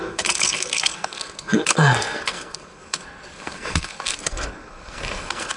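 Ice tool picks striking and chipping into water ice: a run of irregular sharp knocks with ice crunching and breaking between them, and metal gear jingling. A short laugh and sigh about one and a half seconds in.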